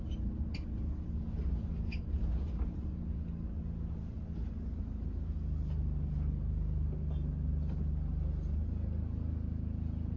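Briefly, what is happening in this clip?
Diesel engine of a Metroline DEL-class double-decker bus, heard from inside the passenger saloon as the bus drives along. The engine drone is steady, and its note shifts a couple of times as it changes speed or gear.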